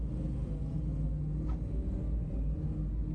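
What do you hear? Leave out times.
Riding a motorbike along a road: wind rumbling on the microphone over the engine's steady, slightly wavering hum.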